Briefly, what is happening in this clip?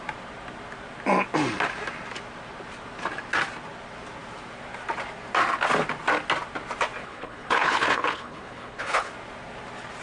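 Hot Wheels die-cast cars in plastic blister cards being dropped into an open cardboard box.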